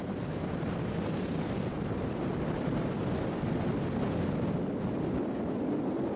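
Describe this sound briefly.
Steady road noise of a car driving on a slushy, snow-covered road, heard from inside the cabin: tyres hissing through wet slush over a low rumble.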